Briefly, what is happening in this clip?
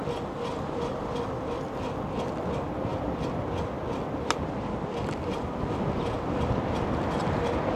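Riding an e-bike on city streets: a steady rumble of road and wind noise with passing traffic, a faint steady hum, and a rapid light ticking.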